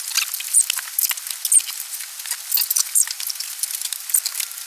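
Light, irregular metal clicks and scrapes of engine parts being handled: pistons with connecting rods and piston rings picked up and set down on cardboard.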